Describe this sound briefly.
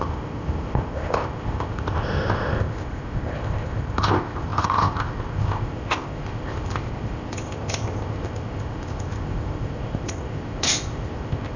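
Lego bricks being picked out of a pile and snapped together: scattered, irregular sharp plastic clicks.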